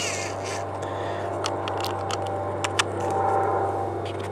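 Scattered sharp plastic clicks and taps from handling an LED camping lantern, its fold-out hand crank being folded away after cranking, over a low steady hum.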